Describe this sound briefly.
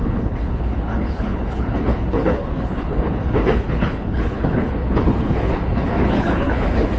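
Sotetsu commuter train running at about 55–60 km/h, heard from inside the carriage.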